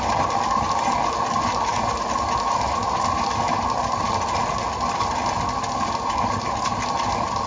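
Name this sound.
paint spinner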